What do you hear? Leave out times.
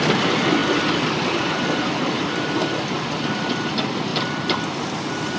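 One-third-scale live-steam locomotive running away along its track, its noise fading steadily as it goes.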